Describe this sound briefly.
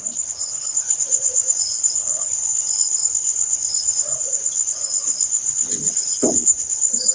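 A cricket trilling continuously at a high, even pitch, with scattered soft knocks and scuffs underneath.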